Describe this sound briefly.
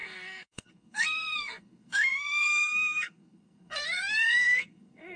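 Miniature pinscher puppy crying loudly.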